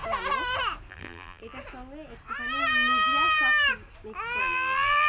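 A baby crying: a short wavering cry near the start, then two long, loud wails of about a second and a half each.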